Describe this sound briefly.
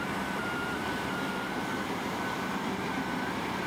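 Bulldozers' diesel engines running under load, with backup alarms beeping over them; two alarms at slightly different pitches overlap, out of step with each other.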